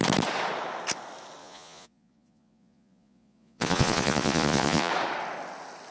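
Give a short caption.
Smith & Wesson AR-15 rifle bump-fired with a bumpstock.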